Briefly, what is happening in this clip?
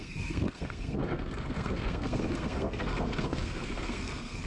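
Wind buffeting the microphone of a camera mounted on a mountain bike riding down a dirt singletrack, mixed with the rumble and rattle of the bike's tyres on the trail.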